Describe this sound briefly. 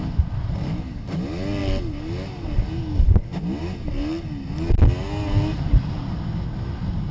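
Yamaha racing snowmobile engine revving up and down, its pitch rising and falling again and again as the rider works the throttle through the trail. Several sharp thumps break through.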